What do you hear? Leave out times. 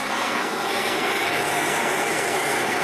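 Handheld gas torch flame burning steadily, heating a copper-to-aluminum tube joint on an evaporator coil for soldering with flux-cored aluminum solder.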